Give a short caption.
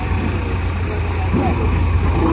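JCB 3DX backhoe loader's diesel engine running steadily.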